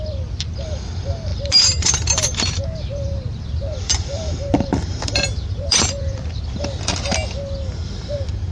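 Metal spanners and wrenches clinking and knocking together as they are gathered up in a cloth bundle, in several sharp clatters, the loudest about one and a half seconds in and again about five and a half seconds in.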